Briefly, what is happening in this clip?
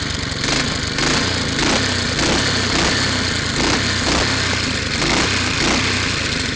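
Walk-behind lawn mower's small single-cylinder engine running steadily at a constant speed. It runs pretty good after sitting unstarted for about five years.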